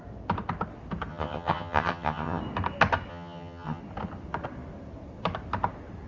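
Typing on a computer keyboard: faint, irregular keystroke clicks in short runs with brief pauses between them.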